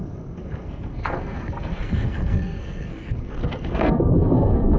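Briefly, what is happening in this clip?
Wind on the microphone and water slapping around a kayak.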